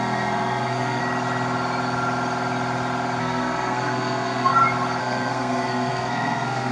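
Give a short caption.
Desktop diode laser engraver running: its module cooling fan and stepper motors give a steady hum with several unchanging whining tones.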